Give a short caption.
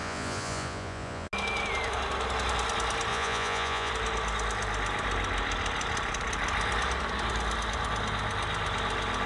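Hyundai dump truck's diesel engine running with the bed tipped while wet soil slides off in several rushes.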